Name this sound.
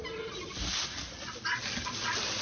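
chicken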